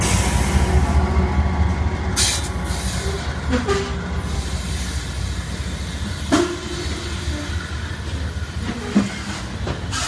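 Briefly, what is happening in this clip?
A long freight train's wagons rolling past: a steady, heavy rumble of wheels on rail with scattered clanks and brief squeals from the wheels.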